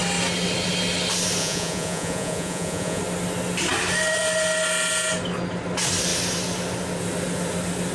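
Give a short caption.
Steady hum and hiss of an LIRR M7 electric railcar heard from inside its small restroom, with a constant low tone.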